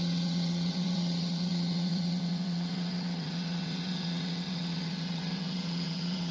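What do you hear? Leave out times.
Power cutting tool with a cheap abrasive cutting wheel, cutting through a Corvette's plastic firewall panel.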